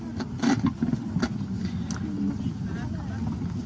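Low background murmur of distant voices over a steady low hum, broken by a few sharp clicks and knocks in the first two seconds.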